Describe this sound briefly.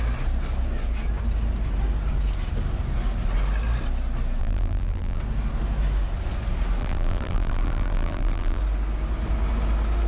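Zetor 7011 tractor's four-cylinder diesel engine running under way, heard from inside the cab.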